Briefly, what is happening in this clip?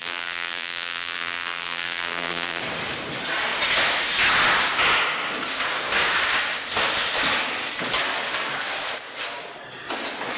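Unpacking noise: rustling and scraping of the foam packing tray and plastic wrapping as they are handled.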